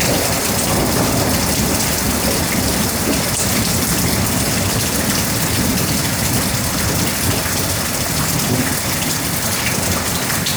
Recorded with a pair of DPA4060s and a Sound Devices MixPre-3.